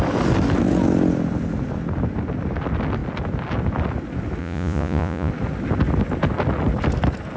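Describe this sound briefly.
Wind buffeting the microphone of a camera carried on a moving bicycle, a heavy fluctuating rumble, with motor traffic on the road.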